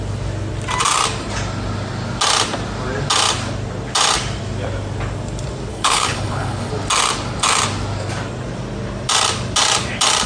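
Handling noise from hands working among cables, connectors and a plastic bag under an industrial sewing machine's table: about ten short, sharp clicks and crackles at irregular intervals, three of them close together near the end, over a steady low hum.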